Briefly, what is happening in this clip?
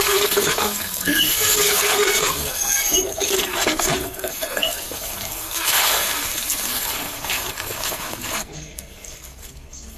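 Water from a hand pump pouring and splashing onto pieces of cut snakehead fish in a plastic basket.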